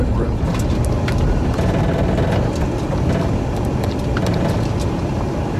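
Steady low rumble of a car driving, heard from inside the cabin, with a few faint clicks.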